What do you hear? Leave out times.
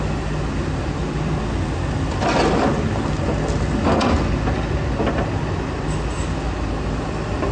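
Hitachi ZAXIS 210K hydraulic excavator's diesel engine running steadily.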